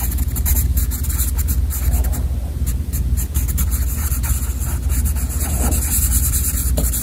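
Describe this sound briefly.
Charcoal pencil scratching on drawing paper in quick, irregular scribbling strokes, faint, over a steady low hum.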